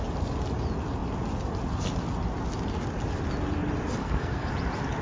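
Outdoor ambience of a goat herd grazing on dry straw: a steady low rumble with faint scattered rustles and clicks from the animals moving and feeding.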